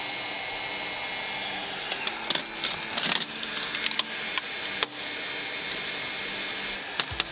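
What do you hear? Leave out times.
Electric heat gun blowing steadily while heating the rear hatch glass to lift old window tint.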